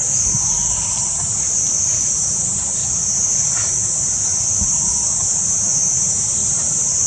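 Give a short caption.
Steady high-pitched insect chorus, its pitch band swelling and easing slightly, over a low rumble.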